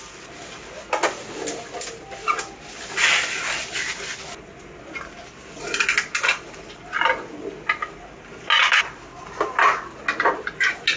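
Plastic parts of a Nespresso CitiZ & Milk coffee machine being handled: scattered clicks, light rattles and rustles, with a few sharper clacks near the end as the drip tray is slid into its slot in the machine's base.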